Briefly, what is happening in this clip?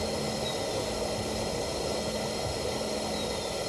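Coleman 238B pressure lantern burning with a steady hiss, with short bird chirps scattered throughout.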